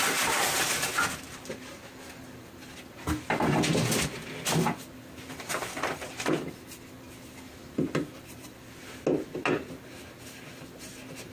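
Flat-pack desk parts being handled on a particleboard base: a rustling scrape in the first second, then scattered knocks and taps, with two sharp clicks near the end, as a tube and panels are set down and fitted.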